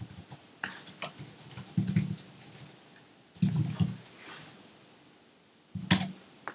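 Keystrokes on a computer keyboard: a run of irregular clicks and taps as a web address is typed, with a louder keystroke near the end.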